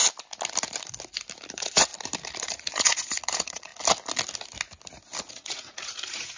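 Foil Pokémon booster pack wrapper crinkling and rustling in the hands as it is worked open, fading out near the end.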